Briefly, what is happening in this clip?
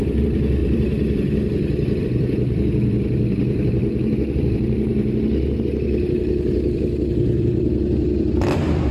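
Yamaha MT-07's parallel-twin engine running at a steady idle through an Austin Racing aftermarket exhaust.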